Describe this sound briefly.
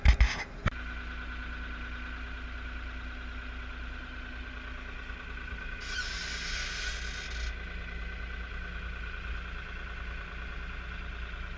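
Farm machine engine running steadily, heard from inside the cab.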